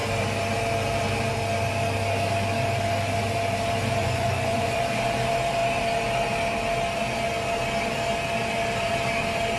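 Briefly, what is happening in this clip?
Metal lathe running steadily, its tool cutting the rim of a spoked flywheel: a constant machine whine with a higher ringing tone above it.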